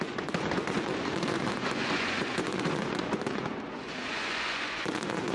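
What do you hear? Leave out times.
Fireworks salute.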